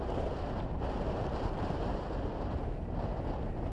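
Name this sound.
wind noise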